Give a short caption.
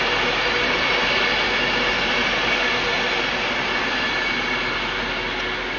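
Class 390 Pendolino electric train running past, a steady rumble overlaid with several sustained high whining tones.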